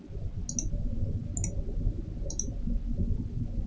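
Three faint computer mouse button clicks, about a second apart, over a low steady background hum.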